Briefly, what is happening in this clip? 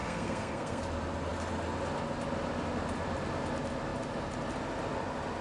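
Scania N230UD double-decker bus's nine-litre five-cylinder diesel engine and drivetrain running under way, heard from inside the passenger saloon, with the engine note shifting in pitch a few times as the bus changes speed.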